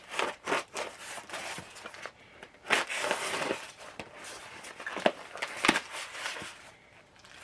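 Scissors cutting into paper wrapping, then the paper rustling and crinkling as the item is opened by hand, with a few sharp snips and clicks.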